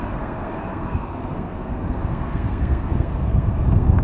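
Airbus A320neo jet engines at takeoff thrust on the takeoff roll: a distant low rumble that grows louder toward the end as the aircraft approaches.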